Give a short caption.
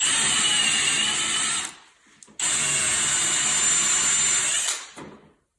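Cordless drill boring into the wooden post with a mortise bit, countersinking the recess for the key lock plate.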